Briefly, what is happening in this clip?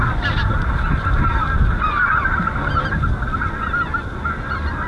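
Snow geese calling: a dense, continuous chorus of high, chattering honks.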